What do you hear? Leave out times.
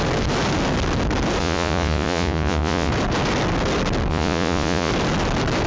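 Storm-force wind of over 80 mph blasting across the microphone, a loud, continuous rush of wind noise that overloads the recording.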